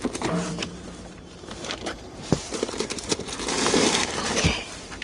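Plastic bags and packaging rustling and crinkling as a gloved hand rummages through bagged craft supplies, with a few sharp clicks and knocks. The rustling is loudest about four seconds in.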